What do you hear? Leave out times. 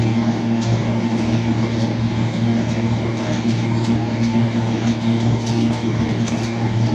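A steady low machine hum, such as a kitchen fan or appliance motor gives.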